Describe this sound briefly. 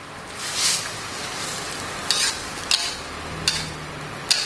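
Metal spatula scraping and clanking against a steel wok in a string of irregular strokes as stir-fried vegetables are tossed, over a steady sizzle. The sauce is being stirred together with freshly added cornstarch slurry to thicken it.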